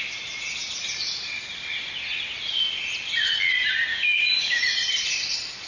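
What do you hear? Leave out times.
Birds singing.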